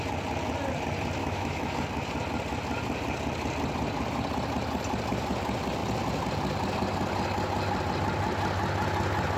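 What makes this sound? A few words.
diesel locomotive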